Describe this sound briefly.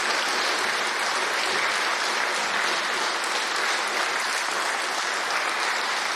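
Congregation applauding.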